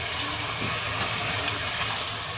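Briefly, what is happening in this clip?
Mutton sizzling in hot oil in an aluminium pressure cooker as a steel ladle stirs in ground spices, with sharp clinks and scrapes of the ladle against the pot now and then. This is meat being browned with masala, the bhuna stage.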